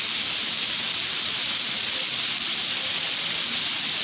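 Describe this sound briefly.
Floor fountain: many water jets shooting up from nozzles in the pavement and splashing back down, a steady even rush of falling water.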